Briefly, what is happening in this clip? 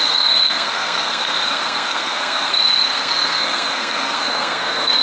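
Insects trilling.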